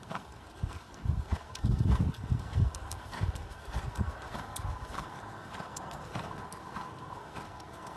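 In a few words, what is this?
horse hooves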